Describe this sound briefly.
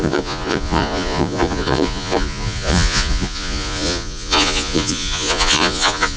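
Irregular knocks, thumps and clatter on a boat's deck.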